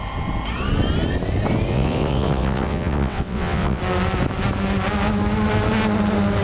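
A small FPV drone's electric motors and propellers spin up, their whine rising in pitch over a second or two as it lifts off the ground, then holding a steady whine. It is heard close-up from the camera mounted on the craft, with rushing air.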